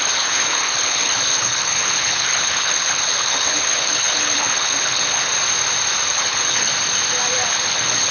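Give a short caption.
A steady, high-pitched chorus of insects that continues without a break. There is no rumble from the eruption.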